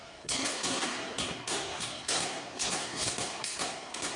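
Airsoft guns firing a rapid, irregular string of sharp shots, about three a second, echoing in a large hall.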